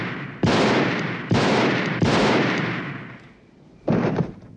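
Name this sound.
gunshot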